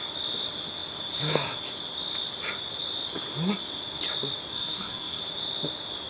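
Crickets trilling steadily in one continuous high-pitched tone, with a few faint short voice sounds in the background and a brief click at the end.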